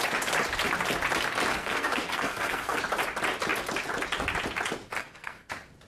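Audience applauding, the claps thinning to a few scattered ones near the end before stopping.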